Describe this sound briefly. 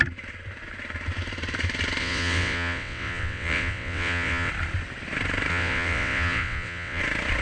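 Dirt bike engine running while riding a sandy single-track trail, its sound rising and falling.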